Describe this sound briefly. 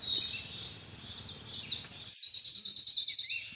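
Dense chorus of many birds chirping and singing at once, full of fast, rapidly repeated trills.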